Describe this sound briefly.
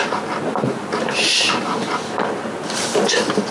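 A man's voice sounding out the phonics sounds "ch" and "sh" on their own.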